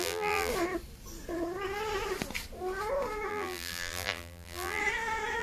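Cat yowling: four drawn-out meows of about a second each, the pitch bending up and down within each call.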